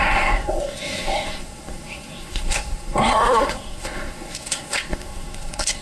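A boulderer's hard, forceful breaths while pulling through moves on an overhang: short puffs, with the loudest exhalation about three and a half seconds in. A sharp tap comes just before it, and a few fainter taps follow.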